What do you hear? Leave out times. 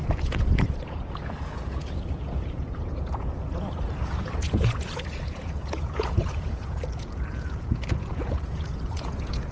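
A fishing boat's steady low rumble, with scattered knocks and clatter as a fishing net is paid out over the side.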